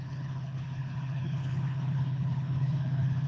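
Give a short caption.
Diesel locomotive engine rumbling as the train approaches: a steady low throb that slowly grows louder.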